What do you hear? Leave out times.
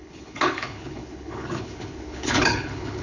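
Pneumatic tire-changing machine at work: sharp metal clanks and knocks of the tire lever and the rim on the machine.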